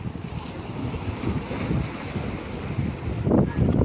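Wind buffeting the microphone over small waves washing against the shore rocks, growing louder near the end.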